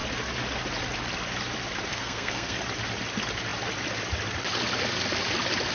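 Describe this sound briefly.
Water trickling and running steadily into a garden pond.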